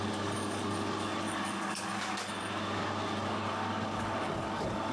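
Steady mechanical hum of workshop machinery, with two light clicks about two seconds in.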